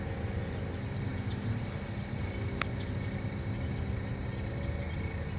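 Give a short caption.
Steady drone of diesel locomotive engines holding one pitch, with small birds chirping over it again and again.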